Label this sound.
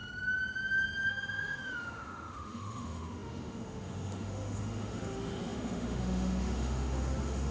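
siren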